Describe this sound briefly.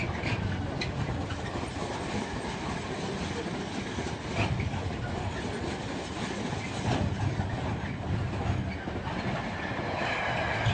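A GB Railfreight Class 66 diesel locomotive passes close by at the head of a container freight train, its two-stroke V12 engine giving a heavy low rumble. The long rake of container wagons follows with a steady rumble and the rhythmic clatter of wheels over rail joints.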